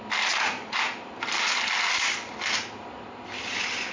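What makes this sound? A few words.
chalk line reel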